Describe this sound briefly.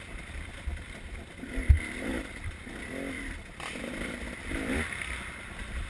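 Off-road dirt bike engine revving up and down again and again as the throttle is worked along a rough trail, with frequent sharp knocks from bumps.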